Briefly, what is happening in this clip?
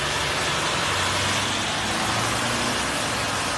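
Road traffic noise.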